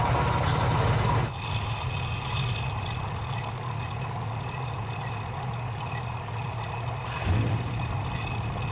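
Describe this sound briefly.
Homemade brake-disc lathe running steadily, its electric motor and spindle humming with a faint high whine.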